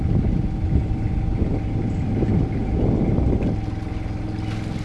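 Small fishing boat's engine running with a steady hum while a pot hauler winds in the line of a crab trap.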